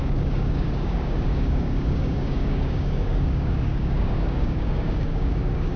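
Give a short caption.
Royal Enfield Meteor 350's single-cylinder engine running steadily at highway cruising speed, heard through heavy wind rush on the microphone.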